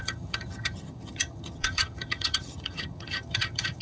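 Irregular light metallic clicks and clinks as the oil drain plug and its washer are turned back into a Pontiac G6's oil pan by hand.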